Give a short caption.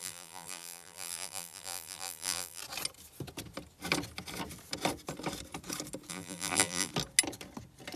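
Nuts being backed off the steering-column support bracket and the bracket worked free by hand.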